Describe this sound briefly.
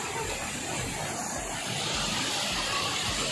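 Water rushing steadily down a narrow concrete check-dam spillway channel, splashing over bathers sitting in the flow.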